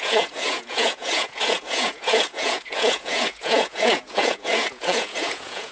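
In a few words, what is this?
hand saw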